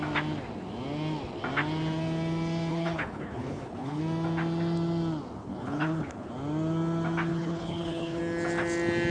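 Electric motor and propeller of a large foam RC Cessna whining in flight. Its pitch swings up and down again and again as the throttle is worked, with a few longer steady stretches.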